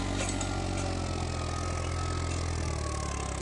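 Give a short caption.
Diesel farm tractor engine running steadily under load while pulling a disc plough through soil, a low even engine note with a thin whine above it.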